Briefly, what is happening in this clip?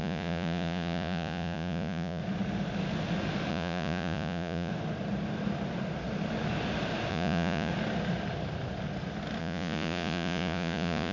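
A pack of dirt-track racing karts with single-cylinder four-stroke clone engines running at speed.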